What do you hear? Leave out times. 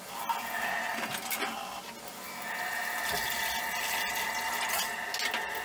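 Kitchen tap water running into a metal pot at the sink, in two spells.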